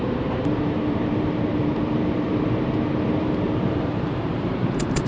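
Car driving, heard from inside the cabin: a steady hum of engine and road noise, with a few sharp clicks near the end.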